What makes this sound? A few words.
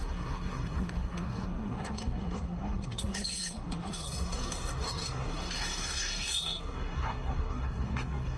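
truck engine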